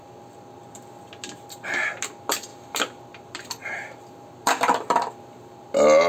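A man belches long and loud about five and a half seconds in, after draining a can of beer. Before it come a few breaths and light clicks of the metal can as it is lowered.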